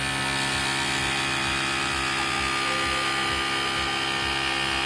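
Small electric air-ride suspension compressor on a motorcycle running with a steady whine, pumping up the air suspension.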